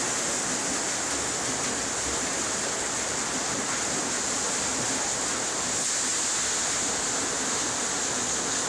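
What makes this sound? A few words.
water wheel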